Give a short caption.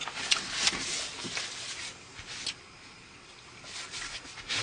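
Irregular clicks, taps and short scrapes of small objects being handled in a confined space.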